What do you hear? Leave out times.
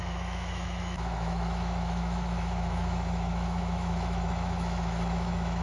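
David Brown 1494 tractor's four-cylinder diesel engine running steadily under load while driving a Massey Ferguson disc mower through grass. It grows louder as the tractor approaches.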